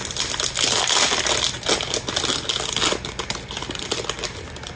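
Thin plastic blind-bag wrapper being torn open and crinkled in the hands: an irregular crackling, loudest about a second in.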